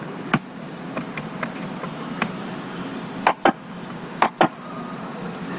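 Sharp computer mouse clicks: a single click about half a second in, then two quick double clicks a second apart around the middle, with a few fainter ticks, over a steady faint room hiss.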